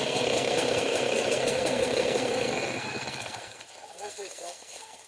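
Dirt bike engine idling steadily, then dying away about three and a half seconds in, leaving near quiet.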